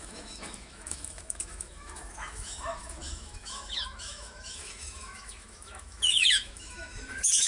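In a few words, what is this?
budgie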